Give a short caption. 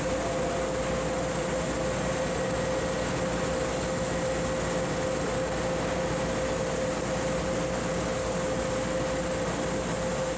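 Tanaka 6 kW laser cutting machine cutting 3/4-inch mild steel: a loud, steady hiss with a steady hum underneath.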